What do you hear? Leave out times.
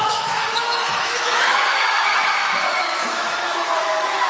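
Basketball game in a gymnasium: a basketball bouncing on the hardwood court amid shouting voices of players and spectators, echoing in the large hall.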